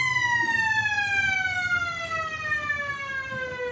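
A siren winding down: one long tone that falls slowly and steadily in pitch.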